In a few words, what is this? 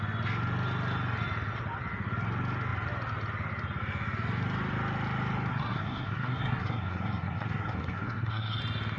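motorcycle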